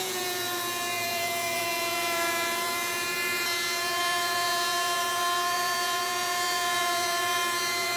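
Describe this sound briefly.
Router in a benchtop router table running at speed, trimming the rough edge of a pallet-wood board.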